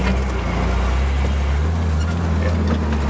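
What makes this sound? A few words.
SUV engine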